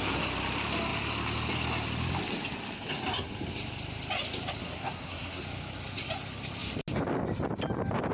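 Massey Ferguson 241 DI tractor's three-cylinder diesel engine running as it pulls a loaded soil trolley past and away, its sound fading after a couple of seconds. After a sudden cut near the end, wind buffets the microphone.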